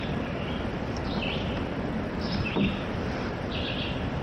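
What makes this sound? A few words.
bird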